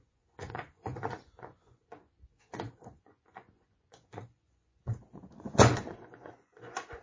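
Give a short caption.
Small metal clicks and clacks as steel crimping bushings and a plastic shotgun hull are fitted onto a UPS-7 shell-reloading press.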